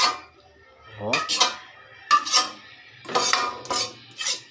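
Large metal spoon scraping and clinking against a metal cooking pan, scooping up thick caldereta sauce in a series of short strokes.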